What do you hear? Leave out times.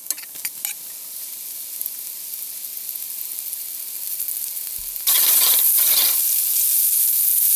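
Flour-dredged chicken pieces frying in hot oil in a stainless steel skillet.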